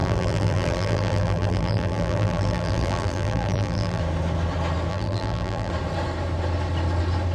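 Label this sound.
bulldozer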